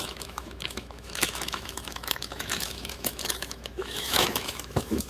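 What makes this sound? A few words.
plastic envelope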